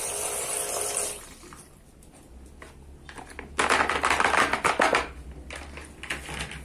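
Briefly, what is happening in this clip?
Toy sink's battery water pump humming while water runs from its plastic faucet into the basin, with occasional clicks and taps as toy food and ducks are handled.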